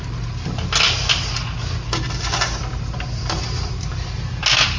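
Light clicks and taps of small metal parts and tools being handled, a few faint ones about a second in and one sharper click near the end, over a steady low hum.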